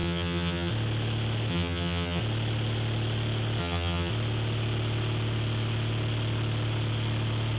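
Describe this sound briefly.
Light aircraft's engine and propeller droning steadily in flight, heard loud inside the cabin, with a strong constant low hum.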